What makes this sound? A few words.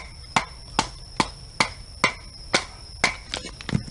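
wood chopping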